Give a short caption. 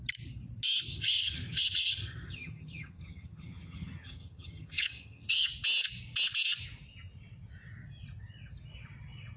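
Black francolin calling.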